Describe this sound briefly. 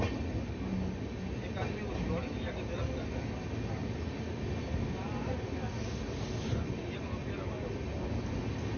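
Steady running rumble inside a passenger train coach, wheels rolling on the rails as the train moves past freight wagons on the next track, with faint passenger voices in the background.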